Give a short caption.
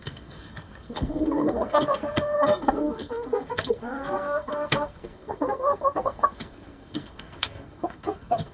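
Hens clucking in repeated bouts of several calls, with short pauses between.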